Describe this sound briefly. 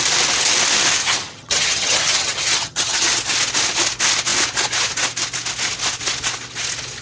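Aluminium foil crinkling and crackling as it is folded and crimped shut by hand.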